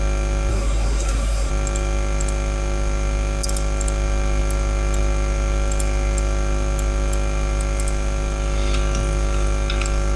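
Steady electrical mains hum, with faint computer mouse clicks scattered through it.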